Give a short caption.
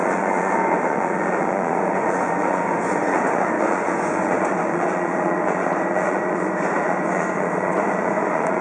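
Diesel railcar running at speed, heard from inside the passenger cabin: a steady rumble of engine and wheels on the rails, with faint held whining tones.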